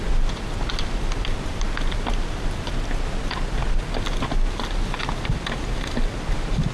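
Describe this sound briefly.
Irregular light clicks and knocks from a walking saddle horse and its tack, hooves on rocky ground, over a low rumble.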